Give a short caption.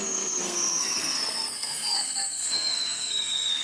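Rover/Lucas gas-turbine ground power unit winding down after being switched off.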